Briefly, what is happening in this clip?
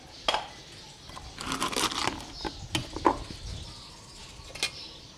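Handfuls of shredded red cabbage rustling as they are pushed through a stainless steel funnel into a glass jar, with scattered clicks and knocks of metal on glass.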